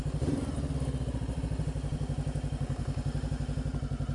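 Macbor motorcycle engine running steadily under way on a dirt track, its firing pulses even and unchanging in pitch, with a brief knock about half a second in.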